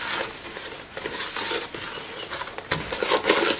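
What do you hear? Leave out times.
A spoon stirring a dry mix of masa harina, sugar and cornstarch in a stainless steel pot. It makes irregular soft scraping and rustling strokes as the powder is pushed around and lumps are broken up.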